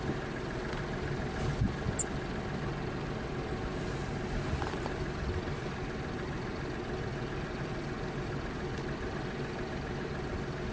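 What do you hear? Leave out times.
Kei car engine idling steadily.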